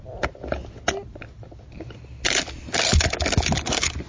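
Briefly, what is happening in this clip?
Handling noise among plastic magnetic building tiles: scattered light clicks and rustles.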